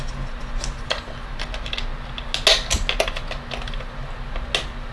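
Light plastic clicks and taps from handling a small clock's battery compartment as its plastic battery cover is fitted back on, ending in a sharper snap near the end.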